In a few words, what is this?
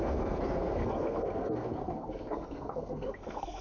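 water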